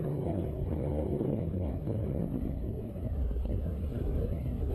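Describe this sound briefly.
Airflow buffeting the microphone of a camera on a paraglider in flight.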